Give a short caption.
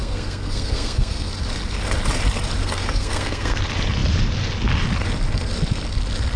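Bicycle tyres rolling over wet gravel, with wind buffeting the microphone and a few sharp knocks as the bike jolts over bumps.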